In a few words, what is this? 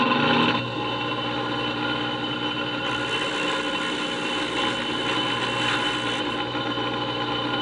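bench grinder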